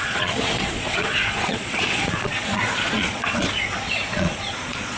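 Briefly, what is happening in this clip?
Pigs grunting.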